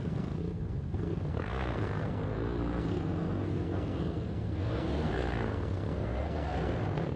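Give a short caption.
Enduro motorcycle engine revving up and down again and again as it is ridden.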